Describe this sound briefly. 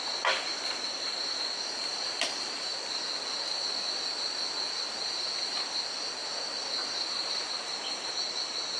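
A steady high-pitched insect chorus from the forest.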